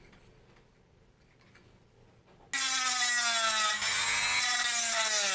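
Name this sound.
power tool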